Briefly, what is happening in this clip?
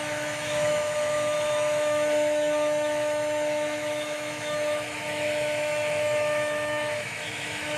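CNC router spindle running with a steady high whine as its small carving bit cuts relief patterns into wood.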